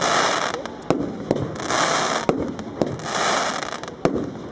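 Jorge New Generation 7 firework battery firing shot after shot. Five sharp bangs come at uneven intervals of about half a second to a second, along with three long crackling hisses as the effects burst.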